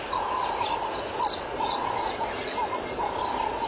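Repeated short bird-like calls and chirps over a steady background hiss.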